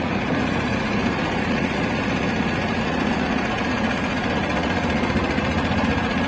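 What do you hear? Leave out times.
Diesel engine of a Hanta F1740C mini asphalt finisher running steadily under working load.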